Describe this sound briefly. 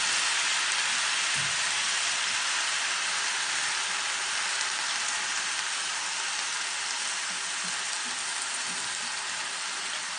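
Fresh spinach leaves sizzling in hot oil over fried potatoes in a steel kadhai, a steady hiss that slowly dies away.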